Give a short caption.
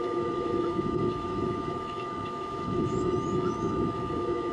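A steady electrical hum of several even tones under a fluctuating low rustle and rumble.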